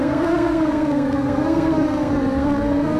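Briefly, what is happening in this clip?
Brushless motors and propellers of a small 200 mm FPV racing quadcopter whining loudly, heard up close from the camera mounted on the craft. The pitch wavers up and down as the throttle changes.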